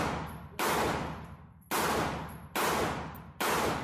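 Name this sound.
gunshot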